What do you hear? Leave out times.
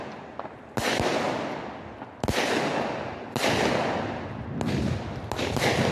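Consumer aerial fireworks firing and bursting in quick succession.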